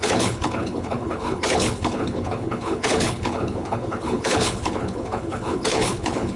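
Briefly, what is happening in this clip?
Fully automatic wire cutting, stripping and crimping machine running in production.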